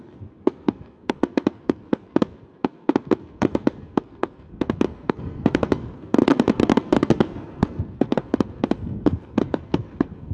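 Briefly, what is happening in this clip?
Aerial fireworks display.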